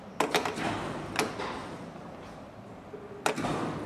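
Sharp mechanical clicks from the elevator's landing call button and its metal panel as it is pressed: a quick cluster about half a second in, a single click a second later, and another near the end, after which the call light is lit.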